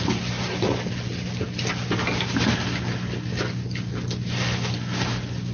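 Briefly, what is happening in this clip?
Soft scattered clicks, taps and rustles of plastic-gloved hands pulling apart pieces of steamed seafood, with chopsticks and a spoon touching dishes, over a low steady hum.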